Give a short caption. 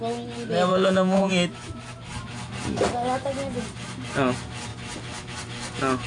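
Short wordless voice sounds, baby babbling and an adult humming, over a fast, even rubbing or scratching noise.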